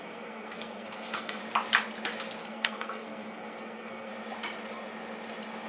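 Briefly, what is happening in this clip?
Steady low hum of running aquarium equipment, broken by a few short clusters of watery splashes and clicks.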